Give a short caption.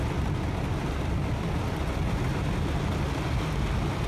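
Heavy rain hitting a car's roof and windshield, heard inside the cabin over the low rumble of the car moving along a flooded road.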